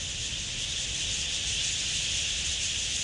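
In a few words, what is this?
budgerigar flock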